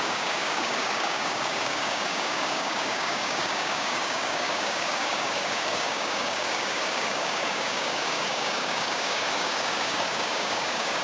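A normally small mountain stream in flood: fast, muddy water rushing and churning through brush and around tree trunks, a steady loud rush.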